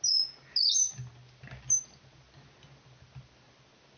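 Fly-tying bobbin squeaking as thread is drawn off it during wrapping: three or four short, high-pitched squeaks in the first two seconds.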